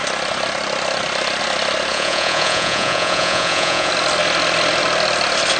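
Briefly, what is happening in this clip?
John Deere tractor's diesel engine running steadily under load while pulling a plough through dry soil.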